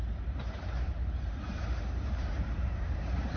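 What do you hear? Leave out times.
Norfolk Southern freight train approaching behind its diesel locomotive: a low engine rumble grows steadily louder.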